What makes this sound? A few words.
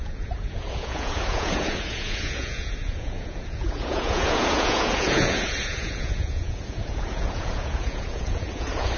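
sea waves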